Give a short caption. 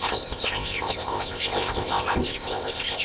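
Chickens clucking and chicks cheeping, a dense, continuous chatter of short high peeps, with a few louder sudden calls or knocks here and there.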